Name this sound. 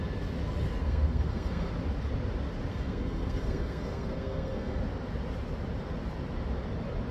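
train horn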